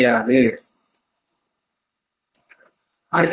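A man talking, then a pause of dead silence broken by a single faint click about two-thirds of the way through, before he talks again near the end.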